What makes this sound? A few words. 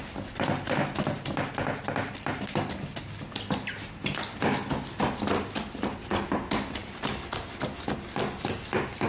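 bread stamp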